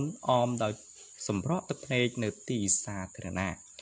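A man narrating in Khmer, over a faint steady high-pitched whine.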